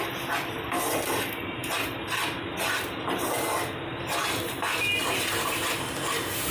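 Wooden spatula stirring and scraping a thick milk-powder, ghee and sugar mixture around a nonstick kadhai in repeated strokes, roughly one or two a second. The mixture is kept moving so it does not stick to the pan as it thickens.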